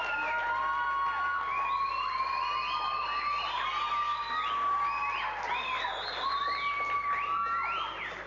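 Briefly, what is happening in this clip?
Audience applauding and cheering, with many people whistling at once.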